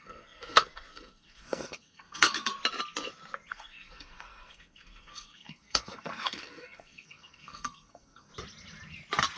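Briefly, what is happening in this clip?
Intermittent clinks and knocks of dishes and utensils.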